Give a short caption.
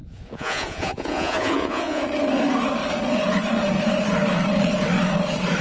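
Ice auger boring through thick lake ice.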